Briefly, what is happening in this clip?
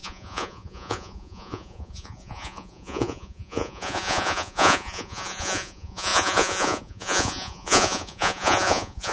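Heavy freezer frost being bitten and chewed.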